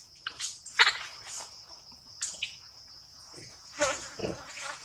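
Insects droning steadily on one high, even tone, faint. A few short faint squeaks or chirps sit over it, about a second in and again near the end.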